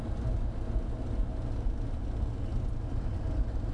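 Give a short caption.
Rubber-tyred automated people-mover train running through its tunnel.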